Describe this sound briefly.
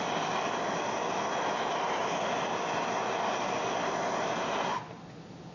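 Handheld gas torch burning with a steady hiss as its flame heats a threaded part to free thread locker.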